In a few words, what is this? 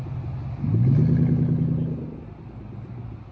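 car engine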